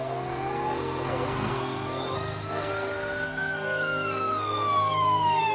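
Siren wailing in a slow cycle: the pitch rises for about four seconds, then falls again, over a steady low hum.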